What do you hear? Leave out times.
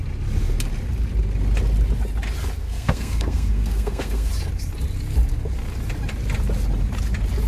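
Vehicle driving over rough dirt ground, heard from inside the cabin: a steady low engine and road rumble with frequent short knocks and rattles.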